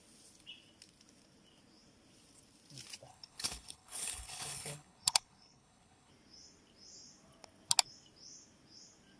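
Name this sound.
chirping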